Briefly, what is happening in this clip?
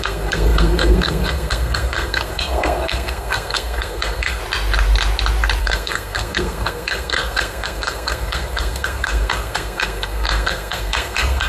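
A sharp metal pick scraping the coating off the contact pins of a laptop flex ribbon cable, to bare the traces for repair.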